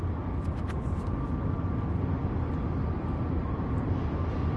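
Steady low rumble of city street traffic, with a faint steady high hum running through it.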